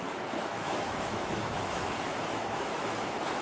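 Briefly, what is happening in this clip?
A steady rushing noise with no pitch or rhythm, even in level throughout.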